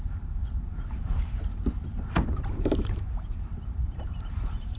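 Old Town Sportsman Salty kayak gliding quietly over shallow water, with a low wind rumble on the microphone and a few light knocks and drips near the middle. A faint steady high-pitched tone runs underneath.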